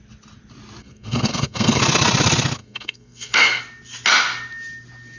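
A metal-backed handsaw cutting through a small wooden block held in a vise: a quick run of rasping strokes for about a second and a half. Then two sharp knocks, the second leaving a short metallic ring.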